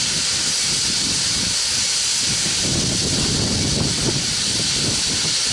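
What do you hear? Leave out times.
GWR Large Prairie 2-6-2T tank engine 4110 approaching with a passenger train, steam hissing steadily and loudly over slow, uneven low beats.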